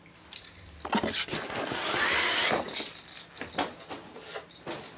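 Cardboard packaging being handled: a knock about a second in, a scraping slide of cardboard against cardboard that rises in pitch and ends with another knock, then scattered lighter knocks and rustles.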